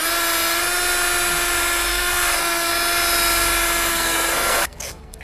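Electric drill running steadily for about five seconds, drilling a cable hole through the trailer's aluminium skin. Its whine rises briefly as it spins up, holds one pitch, then cuts off suddenly.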